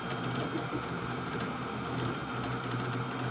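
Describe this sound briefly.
Flashforge Adventurer 5M 3D printer printing the first layer of a PETG model: a steady whir of its fans with a low motor hum as the print head moves, and a few faint ticks.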